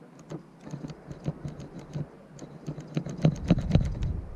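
Irregular light clicks and ticks, several a second, with a low rumble coming in about three seconds in.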